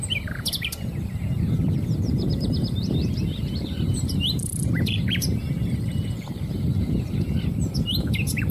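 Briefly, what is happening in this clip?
Common nightingale singing in separate phrases of rapid repeated notes, trills and whistles, with short pauses between phrases. A steady low rumble runs underneath.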